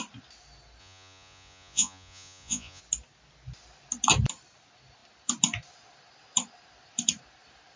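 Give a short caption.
Computer mouse buttons and laptop keyboard keys clicking at an irregular pace.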